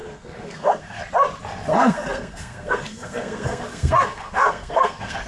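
A dog barking repeatedly in short barks, about two a second, with a brief pause before a last run of barks.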